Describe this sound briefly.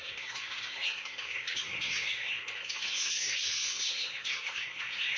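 A flock of budgerigars chattering and chirping without pause, with sharp squawks mixed in. The chatter swells louder several times.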